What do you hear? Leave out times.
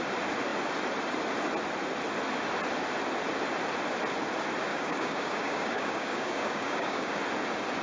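Kozjak waterfall plunging into its pool: a steady, loud rushing of falling water that does not let up.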